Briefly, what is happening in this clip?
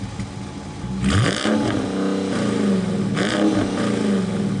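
2017 Dodge Charger R/T Daytona's 5.7-litre Hemi V8 through its active performance exhaust.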